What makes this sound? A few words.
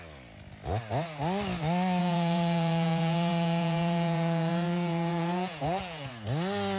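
chainsaw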